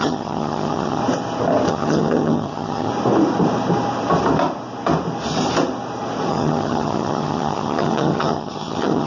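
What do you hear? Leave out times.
Irregular clicks, knocks and clatter from hands working an APC Symmetra PX UPS battery module: the batteries being handled inside the module's sheet-metal casing, over a steady background hum.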